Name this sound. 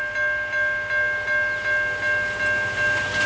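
level crossing bell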